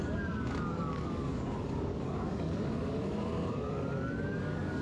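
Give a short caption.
Several sport-bike engines revving and accelerating together, their pitches sweeping up and down and overlapping.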